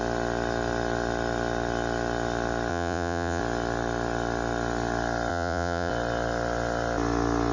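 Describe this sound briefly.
Husky 8-gallon air compressor running steadily, its motor and pump filling the tank.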